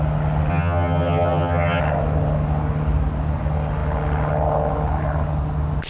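Low steady outdoor hum with faint distant sounds; near the end, two sharp clicks about a quarter of a second apart.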